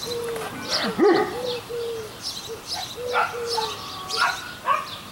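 Puppy biting and tugging a jute puppy cuff, giving a string of short whining cries with one loud sharp bark about a second in.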